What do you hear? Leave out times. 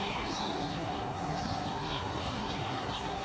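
Songbirds chirping and singing in many short calls over a steady background hum.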